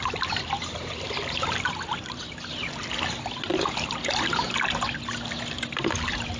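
Shallow river water trickling and lapping over a pebble bed while a hand moves through it, with two sharper splashes, about three and a half seconds in and again about five and a half seconds in.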